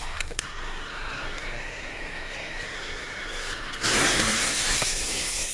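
Lesli Sputnik howler firework firing from its tube: a few sharp crackles as it ignites, then a wavering, hissing howl as the projectile climbs. About four seconds in, a much louder, brighter rushing hiss starts.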